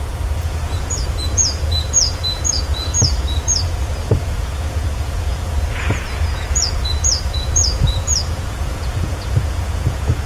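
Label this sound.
songbird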